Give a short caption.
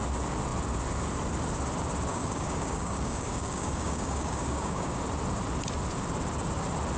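Crickets chirring.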